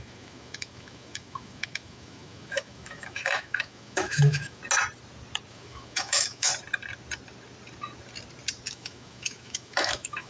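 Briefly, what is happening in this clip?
Irregular light clicks and taps of small plastic and metal parts, the wheelsets, chassis and body of a toy railway truck, being handled and fitted together by hand.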